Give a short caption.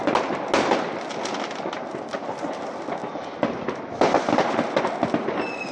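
Many fireworks going off across a town: a continuous, dense crackle of bangs and firecrackers.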